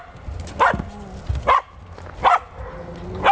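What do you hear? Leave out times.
Dog barking during rough play.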